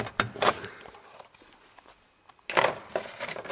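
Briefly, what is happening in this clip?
Plastic steering-column trim covers being worked loose and handled.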